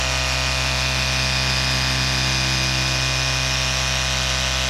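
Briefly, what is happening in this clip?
Dual-action polisher with a foam pad running steadily, working cutting compound over sanding scratches in car clear coat: a steady electric motor hum.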